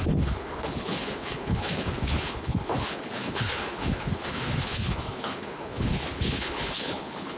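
Large cardboard TV box being opened by hand: flaps and white packing pieces handled, giving irregular soft thumps, knocks and scrapes.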